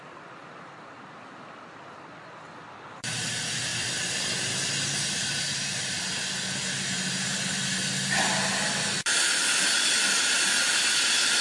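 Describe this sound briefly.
Steam locomotive letting off steam.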